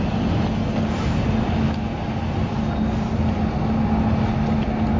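An engine idling with a steady hum over loud, even background noise.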